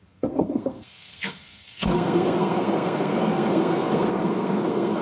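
Backpacking canister gas stove being lit: a knock as the canister is set down, a faint hiss of gas from the opened valve, then two sharp igniter clicks. The burner catches on the second click and settles into a steady rushing burn.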